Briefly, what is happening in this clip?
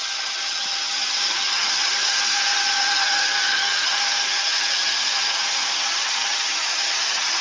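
Four T-Motor MN3110-15 780Kv brushless motors spinning 13-inch carbon fibre props at low throttle on a bench test of a quadcopter, a steady motor whine with prop wash.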